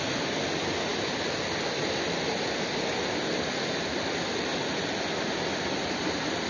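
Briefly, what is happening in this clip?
Steady rushing of flowing stream water.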